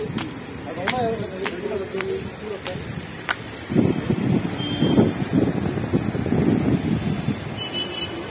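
Footsteps ticking on a dirt path, with a person's voice in the background. About halfway through, a louder, rough low noise takes over for a few seconds.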